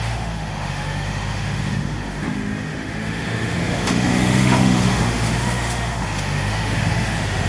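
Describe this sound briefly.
Yanmar EF514T tractor's diesel engine running as the tractor works through cut brush.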